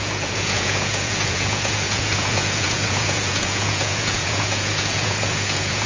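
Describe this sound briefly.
Vibratory bowl feeders running.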